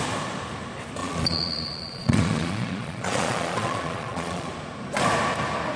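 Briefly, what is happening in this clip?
Badminton rally.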